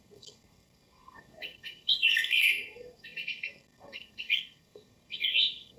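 Bulbuls chirping: a run of short, high calls that begins about one and a half seconds in, the loudest near the middle.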